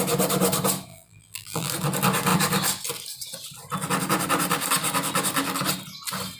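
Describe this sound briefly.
A small block of angsana wood rubbed back and forth by hand on a sheet of sandpaper.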